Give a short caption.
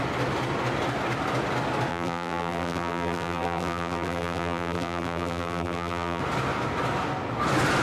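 GE U18C (CC 201) diesel-electric locomotive's engine running at idle.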